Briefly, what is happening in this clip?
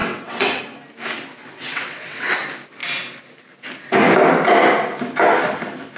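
Small nails being pulled out of an old wooden seat frame with pincers and a claw hammer: irregular short scrapes, creaks and clicks of metal tool on wood and nail.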